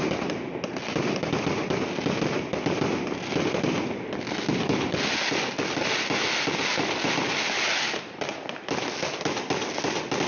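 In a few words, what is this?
fireworks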